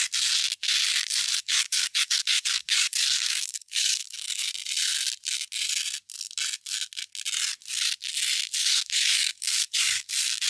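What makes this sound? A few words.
velcro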